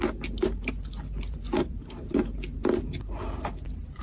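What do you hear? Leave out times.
Close-up chewing and crunching of edible Turkestan clay in the mouth: a continuous run of irregular, sharp crunches as the clay is bitten and ground between the teeth.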